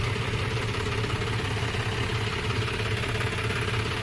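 Tractor diesel engine idling steadily with a constant low hum.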